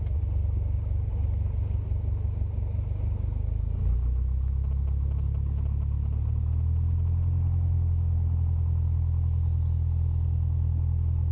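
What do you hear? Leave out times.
Single-engine Cessna's carburetted piston engine running at low taxi power, heard from inside the cabin as a steady low drone.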